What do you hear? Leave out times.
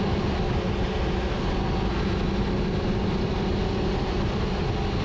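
Sport motorcycle engine running at a steady cruise.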